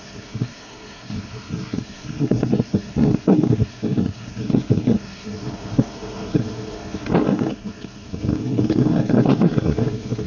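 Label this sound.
wind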